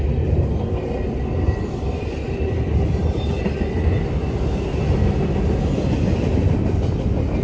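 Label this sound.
train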